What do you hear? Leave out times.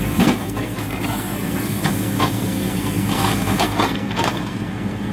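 Hidromek 102B backhoe loader's diesel engine running steadily while the backhoe digs and dumps earth.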